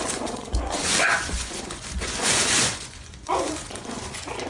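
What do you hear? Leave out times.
Maltese puppies playing.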